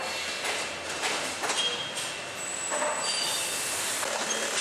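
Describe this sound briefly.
Seedling-tray filling and seeding line running: conveyors and machinery make a steady clattering noise with frequent irregular clicks and a thin, steady high whine.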